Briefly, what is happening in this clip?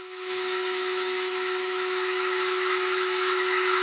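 Mini metal lathe running, its motor giving a steady whine, while the tool turns an aluminium workpiece with a hiss of cutting.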